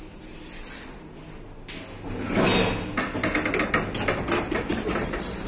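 Elevator doors sliding open about two seconds in, after a quiet wait in the car, followed by a quick run of clicks and taps.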